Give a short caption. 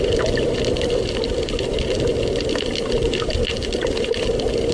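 Underwater sound picked up by a submerged camera: a steady muffled wash of water, dotted all through with small clicks and crackles.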